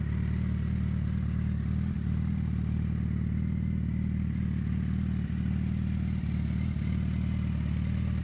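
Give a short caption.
2014 Suzuki Hayabusa's 1340 cc inline-four idling steadily through a Coffman's aftermarket exhaust.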